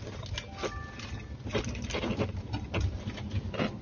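Road and engine noise inside a moving car's cabin: a steady low rumble with scattered rattles and knocks.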